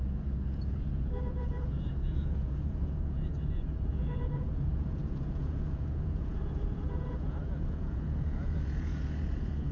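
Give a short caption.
Motorcycle engine running steadily at cruising speed, with wind rushing past the microphone.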